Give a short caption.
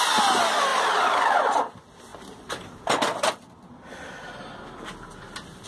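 Electric chainsaw running steadily with a high motor whine as it finishes a cut through a log.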